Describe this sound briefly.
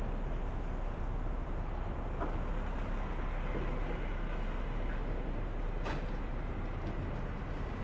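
Front-load garbage truck engine running steadily, with three sharp knocks.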